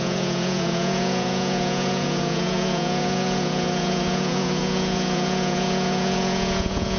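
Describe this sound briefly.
Multirotor camera drone's electric motors and propellers buzzing steadily, several pitches drifting slightly.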